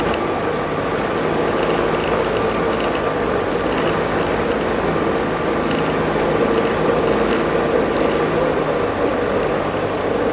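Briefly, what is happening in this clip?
Jabiru light aircraft's engine running at idle while the plane taxis on grass, its propeller turning slowly.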